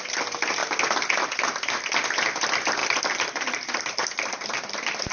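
A small group of people clapping steadily in applause.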